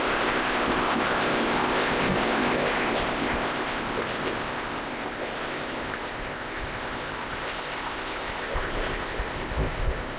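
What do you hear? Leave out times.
Sea surf: small waves breaking and washing over flat shore rocks, a steady rush that swells and eases as each wave comes in.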